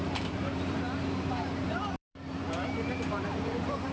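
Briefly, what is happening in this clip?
Many people talking at once over a steady low machine hum.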